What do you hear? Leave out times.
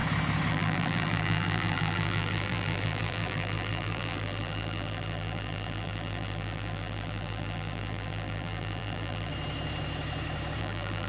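A 2010 Ram pickup's engine idling steadily.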